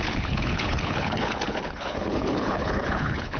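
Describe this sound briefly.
Wind buffeting an action camera's microphone over the rumble of knobbly tyres on rough dirt and rock and the steady clatter and knocks of a Commencal Meta Power 29 e-mountain bike riding fast down forest singletrack.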